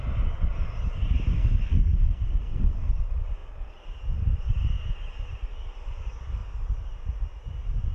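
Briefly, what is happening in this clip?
Steam locomotive working hard at a distance.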